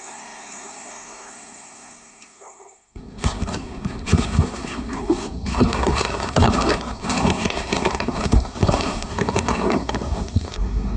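Cardboard packaging being handled and opened by hand: a run of irregular crackles, clicks and light knocks starting about three seconds in. Before it there is only a faint steady high hiss.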